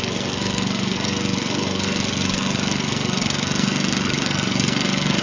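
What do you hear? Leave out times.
Gas-powered walk-behind lawnmower engine running steadily, growing slightly louder over the stretch.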